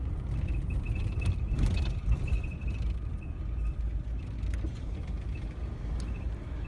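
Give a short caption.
A car rolling slowly over a bumpy dirt road, heard from inside the cabin: a steady low rumble of tyres and suspension with scattered knocks and rattles.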